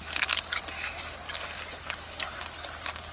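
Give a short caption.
People biting and chewing pieces of grilled pig head at close range: a scatter of sharp, crackly clicks and smacks, with a few denser crunchy bites.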